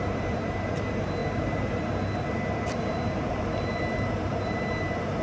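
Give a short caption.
Steady drone of workshop machinery around a CNC router, with a low hum and a faint, constant high-pitched whine.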